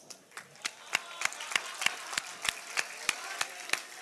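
Audience clapping together in a steady beat, about three claps a second, starting about a second in.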